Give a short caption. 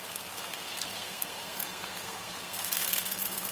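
Finches fluttering and tapping on the rim of a bird bath as more of them land: bursts of quick soft taps and wing flutters.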